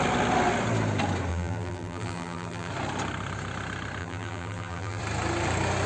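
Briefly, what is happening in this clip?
Tractor diesel engine labouring as it pulls a five-disc plough through hard soil.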